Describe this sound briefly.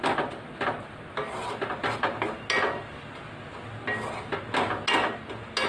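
Spatula stirring amaranth leaves and onions in a nonstick wok.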